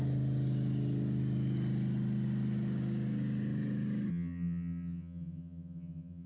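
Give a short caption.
Motorboat engine running as the boat speeds past on the river.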